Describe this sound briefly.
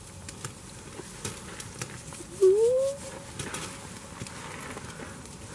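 Steak sizzling on a wire grill over campfire coals, with scattered small crackles and pops from the fire.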